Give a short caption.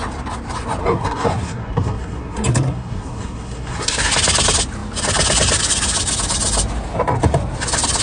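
Stainless steel scrubber pad rubbing across the wet steel of a splitting maul head part, scrubbing off the rust and residue loosened by electrolysis.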